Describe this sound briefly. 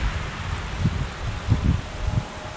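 Road traffic noise: a steady low rumble of vehicles on a nearby road.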